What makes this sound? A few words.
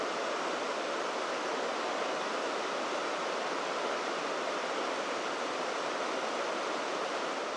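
river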